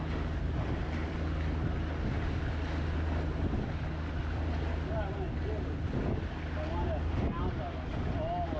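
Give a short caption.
Wind on the microphone aboard a sailboat under way, with water noise and a steady low hum.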